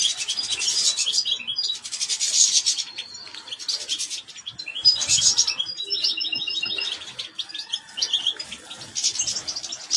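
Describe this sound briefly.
European goldfinches twittering, in repeated bursts of quick, high trills with short pauses between.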